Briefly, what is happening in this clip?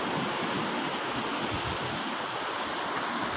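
Steady rush of rough surf breaking on a sandy beach, with some wind in the microphone.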